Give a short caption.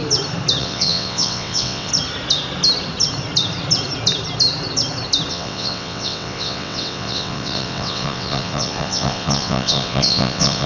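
A DRB Class 52 2-10-0 steam locomotive hauling a train.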